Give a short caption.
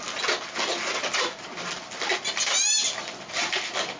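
Latex balloon squeaking as it is rubbed and twisted by hand.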